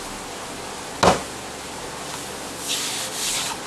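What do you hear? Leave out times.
Laminate floor planks being handled and set into place on plastic underlayment.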